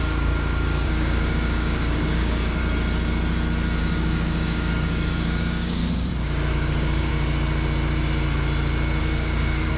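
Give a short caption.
Wood-Mizer LT15 portable band sawmill running steadily as its band blade cuts lengthwise through a pine cant. The engine note shifts a few times.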